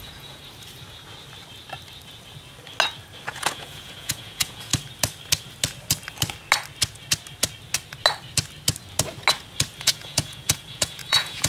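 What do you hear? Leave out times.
Pestle pounding chopped vegetables in a stone mortar.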